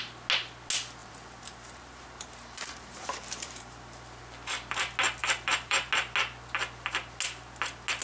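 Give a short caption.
A small hand-held stone working the edge of an obsidian biface in quick, light strokes.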